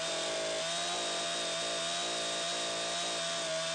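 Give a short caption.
Husqvarna two-stroke chainsaw running.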